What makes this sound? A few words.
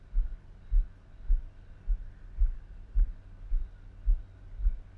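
footsteps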